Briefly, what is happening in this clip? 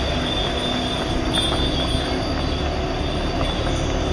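Steady low mechanical drone with a thin, high, steady whine over it, and a few faint light clicks.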